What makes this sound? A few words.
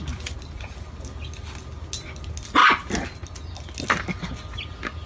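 dog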